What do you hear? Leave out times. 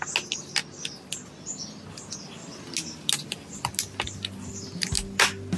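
Small scissors snipping through clear hot-melt glue sticks: a scattered run of sharp clicks and snaps, with cut pieces tapping onto a wooden workbench.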